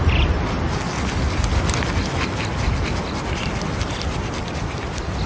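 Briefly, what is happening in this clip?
Bearded vulture dust-bathing in iron-rich red soil: a steady scratchy rustle of feathers rubbing through dry dirt, with many small clicks and patters of grit.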